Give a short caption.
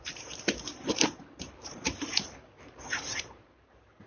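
Packing tape being slit and torn off a cardboard shipping box in short, irregular bursts with brief pauses. Cardboard flaps and bubble wrap rustle as the box is opened.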